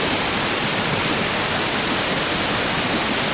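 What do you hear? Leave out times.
Water jet cutting machine running.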